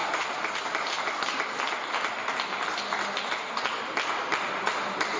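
Spectators applauding after a table tennis point: many hands clapping irregularly and steadily.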